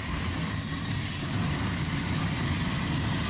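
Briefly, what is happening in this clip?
A CSX intermodal freight train's double-stack container well cars rolling past: a steady rumble of wheels on rail, with high-pitched wheel squeals that come and go.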